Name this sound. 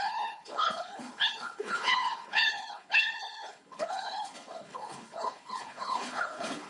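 puppy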